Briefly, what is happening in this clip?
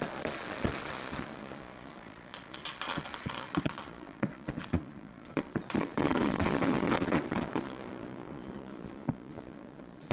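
Aerial fireworks bursting.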